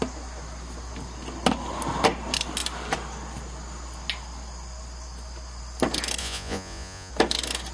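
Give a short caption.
Hand ratchet with a 13 mm socket on long extensions clicking in quick runs as a long bolt is unscrewed, with light metal clinks of the tool, over a steady low hum.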